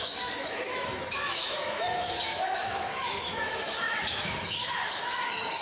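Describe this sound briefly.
A basketball bouncing on a hardwood gym floor during play, under unintelligible voices of players and spectators, all echoing in a large gymnasium.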